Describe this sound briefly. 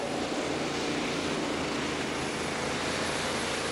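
Mack super semi pulling truck's diesel engine running at full power as it drags the pulling sled.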